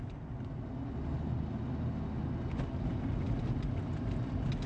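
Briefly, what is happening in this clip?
Truck engine and road noise heard from inside the cab while driving at speed: a steady low drone.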